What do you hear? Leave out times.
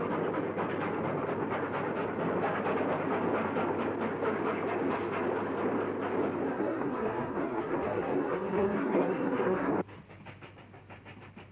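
New South Wales 38 class 4-6-2 Pacific steam locomotive running with its express train: a loud, steady, dense train sound with a fast even rhythm.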